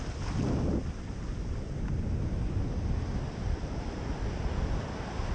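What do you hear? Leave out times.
Ocean surf breaking and washing up the beach, with heavy wind buffeting the microphone.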